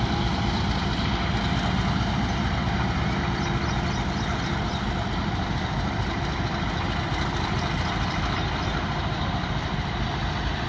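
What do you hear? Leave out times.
Diesel locomotive engine running, a steady low drone with no change in level.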